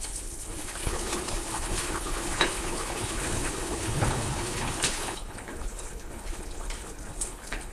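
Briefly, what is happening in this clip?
Water boiling in pans on a gas hob with broccoli cooking, a steady hissing bubble.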